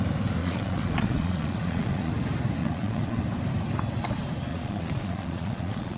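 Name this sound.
background rumble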